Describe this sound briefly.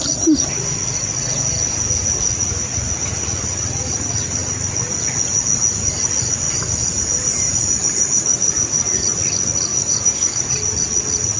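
Steady high-pitched chorus of crickets and other insects.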